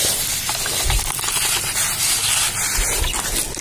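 Hand pressure garden sprayer letting out a fine mist of pesticide solution: a soft, steady hiss, with two low thumps about one and three seconds in.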